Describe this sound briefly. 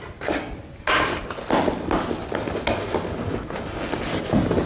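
Cardboard box and its packing being handled and rummaged through: rustling with a string of sharp clicks and knocks.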